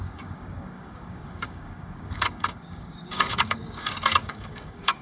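A northern mockingbird pecking at and clinging to a wire-cage suet feeder: sharp taps and clicks, a few scattered at first, then quick clusters around the middle.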